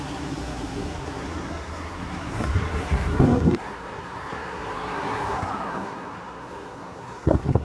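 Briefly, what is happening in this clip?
Skateboard rolling over asphalt and paving, a rough rumble that swells and fades with gusts of wind on the microphone, with a few sharp clacks from the board along the way.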